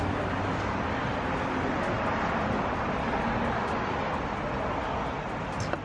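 Steady street ambience of road traffic, with a short click near the end.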